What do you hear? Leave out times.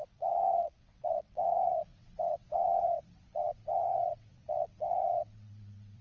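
Spotted dove cooing.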